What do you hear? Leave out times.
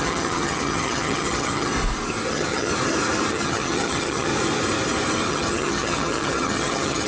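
Small handheld gas torch with its flame lit, hissing steadily.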